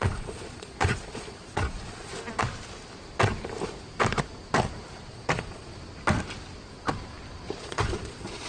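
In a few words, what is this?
hoe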